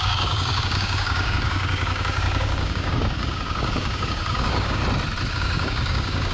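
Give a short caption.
Ducati Scrambler Desert Sled's air-cooled 803 cc L-twin engine running steadily.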